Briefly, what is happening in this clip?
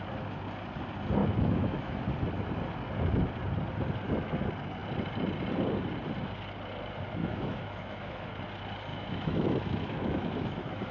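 MTZ-50 tractor's diesel engine and KSF-2.1 mower running steadily while cutting grass.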